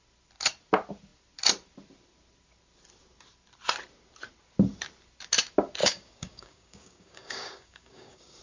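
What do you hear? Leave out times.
Cutaway Glock pistol's slide and action worked by hand, feeding and ejecting rounds: a dozen or so sharp metallic clicks and clacks at uneven spacing.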